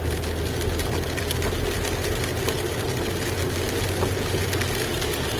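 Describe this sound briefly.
Inside a moving car on rain-wet roads: a steady engine drone under the hiss of tyres on the wet surface, with the engine note shifting a couple of times and a few faint clicks.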